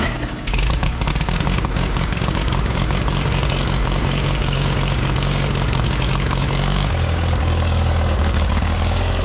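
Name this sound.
tractor engine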